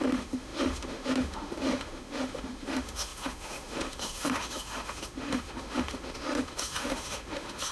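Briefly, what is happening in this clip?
Close-up chewing of a crunchy, icy, crumbly sweet food: irregular crunches and bites follow one another throughout.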